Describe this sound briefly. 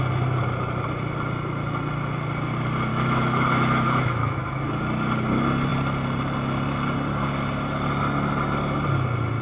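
ATV engine running as it is ridden, its pitch shifting up and down in steps as the throttle and speed change.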